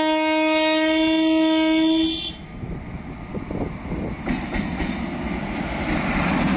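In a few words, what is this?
freight train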